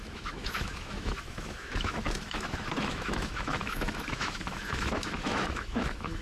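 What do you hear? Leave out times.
Mountain bike being ridden down a dirt trail. The tyres rumble on the ground, and the frame and chain give off an irregular run of knocks and clatters over the bumps.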